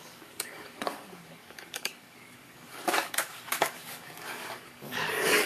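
Scattered sharp clicks and knocks of small objects being handled, then a short, louder burst of rustling or scraping about four and a half seconds in.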